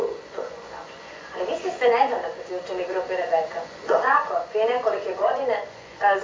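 Speech only: a man talking, a short pause about half a second in, then a woman talking.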